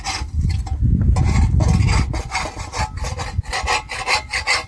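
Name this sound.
spatula scraping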